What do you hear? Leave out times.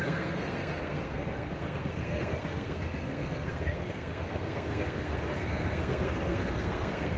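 Freight train of covered hopper cars rolling past close by: a steady rumble and rattle of the cars and their wheels on the rails.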